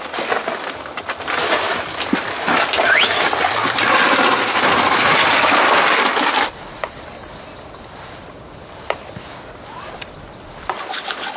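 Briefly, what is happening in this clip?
Camp cooking gear being handled: rustling, scraping, clicks and knocks.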